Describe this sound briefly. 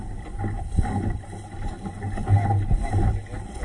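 Water splashing and sloshing against the hull of a small home-built SCAMP sailboat under sail, coming in uneven surges, with wind rumbling on the microphone.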